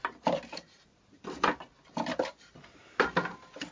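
Wooden frames being pulled out of a wooden mini mating nuc box: several short wooden knocks and scrapes as the frames rub and tap against the box.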